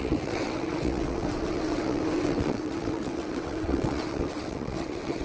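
Motorboat engine running steadily under way, with wind blowing across the microphone.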